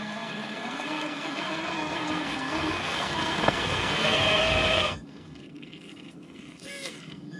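Electric motor and gears of a radio-controlled crawler truck whining, climbing in pitch with the throttle for about six seconds, then cutting off suddenly. Near the end comes a brief rising-and-falling whine, with a faint steady high tone behind it all.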